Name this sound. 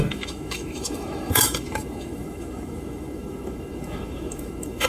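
kitchenware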